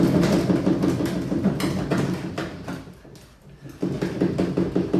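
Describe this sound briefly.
Hive mould scraping and rattling against a workbench as it is rocked back and forth to free a cast concrete hive box, in three spells of rough rasping with short pauses between.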